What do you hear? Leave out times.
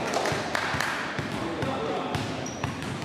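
Basketball game on a hardwood gym floor: the ball bouncing and players' feet on the court, with short high squeaks and players shouting to each other, all echoing in the large hall.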